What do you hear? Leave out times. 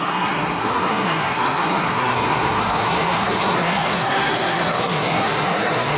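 Locomotive-hauled regional passenger train passing at speed.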